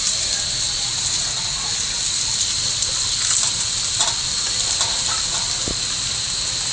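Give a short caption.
Gujiya deep-frying in hot oil in a kadhai, a steady sizzle with a few faint clicks.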